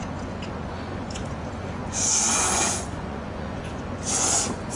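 A person slurping spicy instant stir-fried noodles: three loud, hissing slurps, the first about two seconds in and the longest, the last two close together near the end, over a steady low hum.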